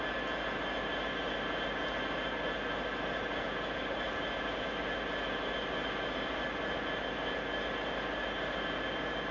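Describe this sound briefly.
A train running steadily: a low drone with several steady whining tones that hold their pitch.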